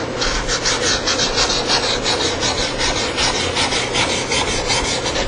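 Red felt-tip marker rubbed back and forth on a photo print in rapid short strokes, making a scratchy rasping sound that starts about half a second in. The marker is running out of ink and barely leaves a line.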